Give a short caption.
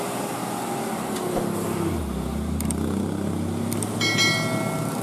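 Hino Ranger FM 260 JD dump truck's six-cylinder diesel engine running as the truck drives past and pulls away.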